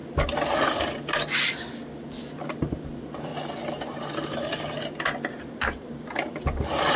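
Handheld adhesive tape glider (ATG tape gun) being worked over paper: short whirring, rattling runs of its mechanism, each about half a second, with sharp clicks between them as the tape is laid and the sheet is pressed down.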